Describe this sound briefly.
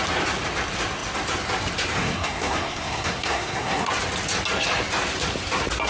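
Metal spatula and spoon scraping and clinking against a large wok as chicken in thick chili paste is stirred and turned.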